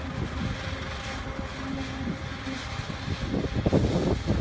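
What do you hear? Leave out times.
Swaraj 855 tractor's three-cylinder diesel engine powering a Shaktiman fodder harvester as it chops standing corn for silage: a steady drone with a steady hum.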